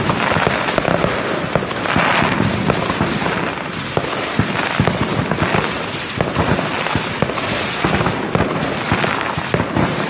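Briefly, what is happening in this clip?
Many aerial fireworks going off at once: a dense, unbroken barrage of bangs and crackling.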